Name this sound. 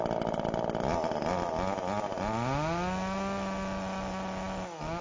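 chainsaw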